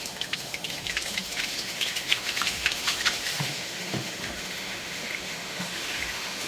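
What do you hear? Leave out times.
Dirty water from a carpet extractor's recovery tank pouring out of its drain hose onto a metal floor drain grate, splashing and trickling: the tank being emptied after extracting a car's carpet.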